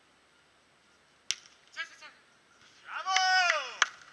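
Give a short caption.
Beach volleyball in play.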